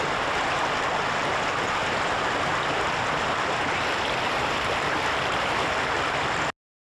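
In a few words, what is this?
river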